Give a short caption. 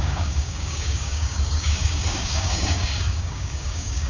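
Loaded coal hopper wagons of an Aurizon coal train rolling past on a curve: a steady low rumble of steel wheels on rail with a high hiss from the wheels.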